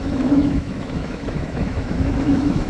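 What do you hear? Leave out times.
Mountain bike rolling fast down a dirt singletrack, heard from a chest-mounted camera: a steady rumble and rattle of tyres, chain and frame over the trail.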